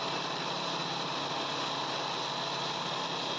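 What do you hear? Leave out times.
Cordless drill driving gypsum screws through the subwoofer's metal mounting frame into the wooden enclosure.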